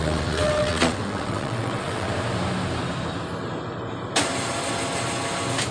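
Canon imageRUNNER Advance 6075 office copier running with a steady hum, a sharp click about half a second in, and a louder rush of mechanical noise that starts suddenly about three and a half seconds in.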